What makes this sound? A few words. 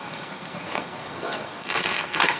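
paper bag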